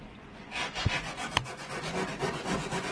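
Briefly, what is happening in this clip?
A box cutter sawing through the corner of a corrugated cardboard box.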